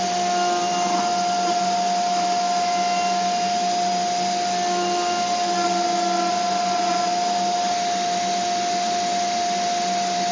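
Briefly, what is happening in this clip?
Table-mounted wood router running at a steady high speed while a small plastic disc is fed by hand around the bit to cut it round; the motor's whine holds at one pitch throughout, with faint shifts in the cutting sound as the piece is turned.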